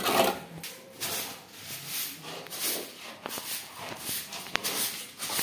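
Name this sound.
scraping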